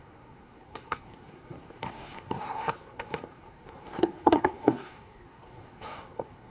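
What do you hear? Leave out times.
Hands handling smartphones and a white cardboard phone box.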